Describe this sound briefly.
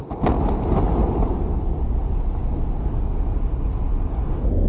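Explosive blowdown of a 114-metre hyperbolic concrete cooling tower.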